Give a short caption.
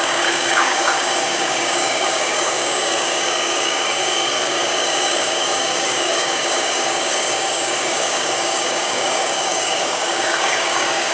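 Handheld electric mixer running steadily, its beaters churning thick liquid soap batter of oil, lye and vinegar as it is beaten toward trace.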